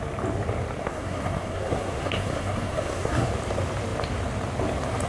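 Hot oil quietly sizzling and bubbling around flour-dough rolls deep-frying in a pan, with scattered small pops and crackles, the sharpest a little after two seconds in and again about a second later.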